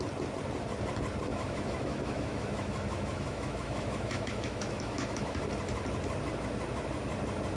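A steady low mechanical hum, like a motor running, with a few light clicks, the clearest about four and five seconds in.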